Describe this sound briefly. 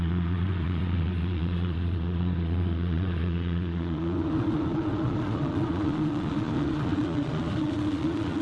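Large farm tractors' diesel engines running steadily while hauling silage trailers.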